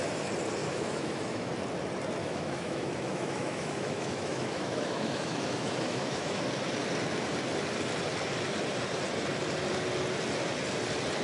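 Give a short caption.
Steady, even background noise of a large exhibition hall: a dense, unbroken rumble and hum with no clear single event.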